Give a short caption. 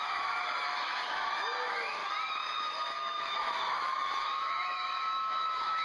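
Audience cheering, with many shrill overlapping screams and whoops. It is loud and steady throughout.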